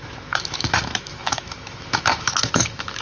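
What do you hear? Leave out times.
Plastic blister pack of a 1/64 diecast car crinkling and crackling in irregular clicks as it is handled and opened.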